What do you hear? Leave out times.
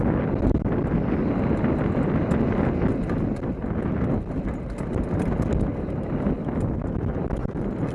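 Hardtail mountain bike descending a dirt forest trail: tyres rumbling over leaves and dirt, with irregular rattling knocks from the bike as it hits bumps.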